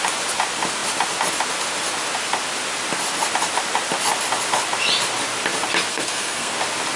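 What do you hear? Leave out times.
A pen scratching and ticking on paper in quick short strokes while hatching lines.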